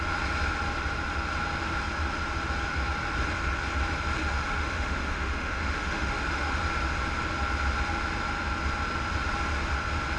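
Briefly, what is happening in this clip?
Doodlebug mini bike's small engine running steadily at cruising speed.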